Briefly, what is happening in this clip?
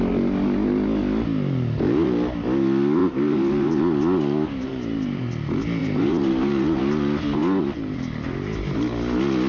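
Yamaha motocross bike's engine revving up and falling back again and again as the rider accelerates, shifts and backs off around a dirt track.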